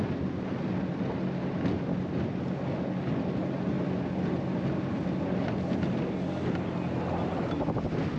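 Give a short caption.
Boat's outboard motor running steadily, with wind buffeting the microphone and water rushing past the hull.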